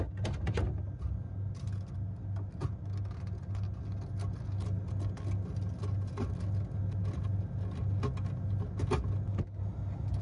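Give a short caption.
Steady low machinery hum of running refrigeration equipment, with scattered clicks and small rattles as wire terminals and a three-pole contactor are handled and pulled out of the electrical box.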